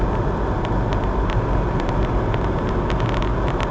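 Steady road and engine rumble heard inside a moving car's cabin, with tyres running on a snow-covered road and scattered light ticks.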